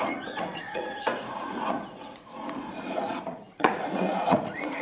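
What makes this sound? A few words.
wood shaving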